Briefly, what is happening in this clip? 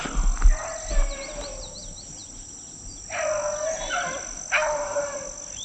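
Beagles baying on a rabbit's trail.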